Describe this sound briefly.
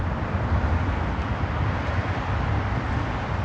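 Steady low outdoor rumble.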